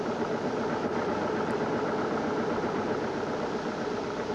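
Steady droning, hissing sound with a few faint held tones, unchanging throughout: the audio bed of a 1980s TV news programme's title sequence.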